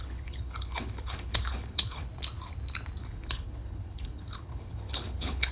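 Close-miked chewing of a mini rice cake snack: faint, irregular crunchy clicks with the mouth closed.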